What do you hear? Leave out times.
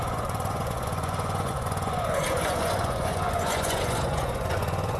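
Shibaura KS401 walk-behind tiller's small 4-horsepower engine running with the clutch engaged, driving the machine along.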